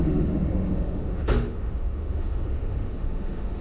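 Steady low rumble of the ship's machinery and ventilation, with one sharp click about a second in, a door latching shut.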